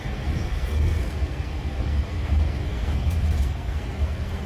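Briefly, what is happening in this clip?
Interior ride noise of a Scania Citywide LF CNG city bus under way: a steady low rumble from its compressed-natural-gas engine and the road.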